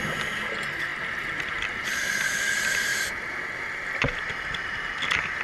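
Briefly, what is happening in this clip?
Scuba diver's regulator breathing underwater.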